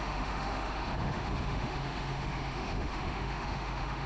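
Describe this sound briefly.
John Deere 4955 tractor's six-cylinder turbo diesel running steadily as the tractor is driven, its note changing a few times with throttle and load.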